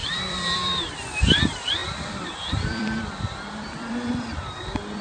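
Motor and propeller of an electric RC Super Decathlon in flight, a whine whose pitch rises and falls. A couple of low thumps of wind on the microphone about one and a half seconds in.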